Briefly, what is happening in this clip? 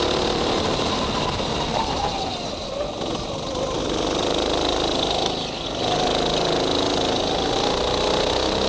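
Go-kart's small petrol engine heard from on board, revving up on the straights and dropping back into the corners several times over, with road and wind noise underneath.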